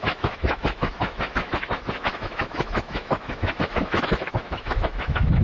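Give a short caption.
Footsteps crunching on a dry, rocky dirt trail: a quick, uneven run of short scuffs from several walkers.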